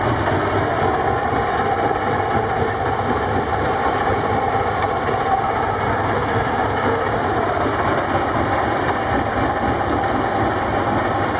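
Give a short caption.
Tracked mobile rock crusher running with a CAT 330D excavator working over it: diesel engines and crushing rock in a steady, loud mechanical din.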